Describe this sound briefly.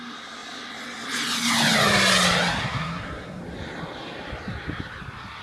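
Radio-controlled Ultraflash model jet making a fly-by.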